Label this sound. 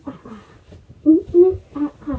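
voice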